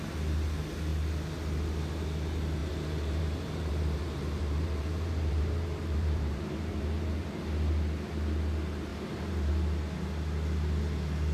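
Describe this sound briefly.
State Railway of Thailand passenger train pulling out of the station.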